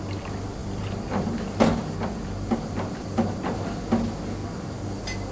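Glass milk bottles clinking against each other over a steady low hum: a run of light clinks between about one and four seconds in, the loudest near the second, then a single ringing clink near the end.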